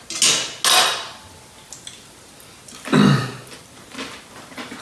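Eating at a table: two short clatters in the first second, then a short vocal sound falling in pitch about three seconds in. Otherwise only low room sound.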